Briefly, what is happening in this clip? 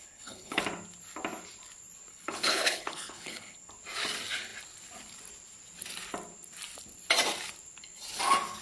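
Wooden spatula scraping and tapping against an unglazed clay pot as cut onions go in and are stirred through a thick, oily brinjal moju.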